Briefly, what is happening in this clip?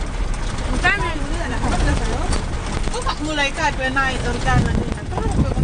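Becak motor (motorcycle-sidecar tricycle) running along a farm track, a steady low rumble of engine and wind on the microphone.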